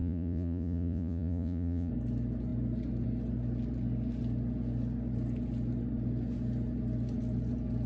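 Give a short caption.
Steady electrical hum of a running kitchen appliance, unchanging throughout, with faint scattered clicks over it.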